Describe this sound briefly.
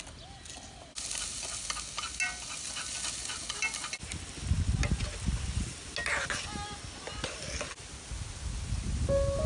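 Kitchen cooking sounds.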